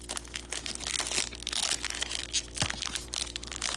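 Foil wrapper of a Pokémon card booster pack crinkling and tearing as it is pulled open by hand: a dense run of crackles.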